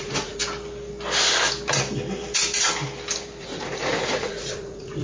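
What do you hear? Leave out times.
A person slurping and sucking up spicy instant noodles straight off a metal baking sheet with the mouth, no hands, in several short irregular bursts. A faint steady hum runs underneath.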